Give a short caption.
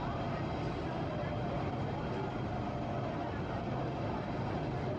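Steady, loud outdoor amusement-park background noise with indistinct voices.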